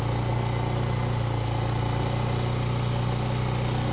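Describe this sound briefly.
Polaris Sportsman ATV engine running as the quad is ridden.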